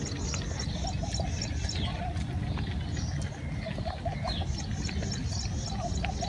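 Small birds chirping, with runs of rapid repeated high notes and shorter lower calls between them, over a steady low wind rumble on the microphone.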